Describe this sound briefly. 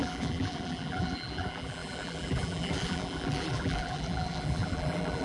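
Heritage passenger coaches rolling past close by on steel wheels, clattering and clicking over the rails.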